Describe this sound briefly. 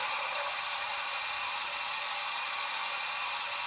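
A couple of sharp clicks.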